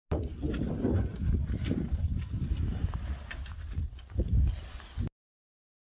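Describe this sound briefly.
Footsteps and trekking-pole clicks on loose rocky scree, with wind rumbling on the microphone.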